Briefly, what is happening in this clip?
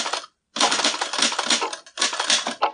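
Manual typewriter being typed on.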